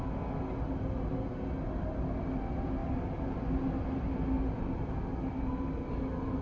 112台灣台北市北投區學園路1號國立臺北藝術大學圖書館 - the sound around the pond
the sound inside the bottle